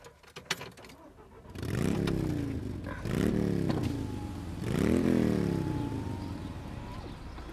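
Volkswagen car engine revved three times, each rev climbing quickly and sinking back slowly, heard from inside the cabin. Light clicks and rattles come before the first rev.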